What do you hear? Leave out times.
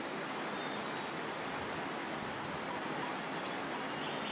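Songbird chirping.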